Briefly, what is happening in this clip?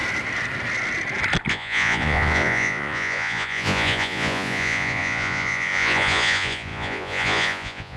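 Rough sea water rushing and splashing right against a small camera at the waterline, with a steady high whine throughout.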